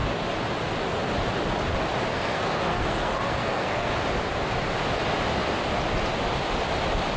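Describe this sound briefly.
Sea surf breaking and washing up a sandy beach, a steady rushing, with wind rumbling on the microphone.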